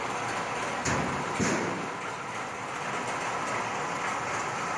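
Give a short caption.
Ice crusher machine running, grinding blocks of ice into chips with a loud, steady mechanical noise.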